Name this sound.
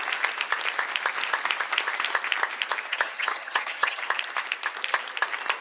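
applause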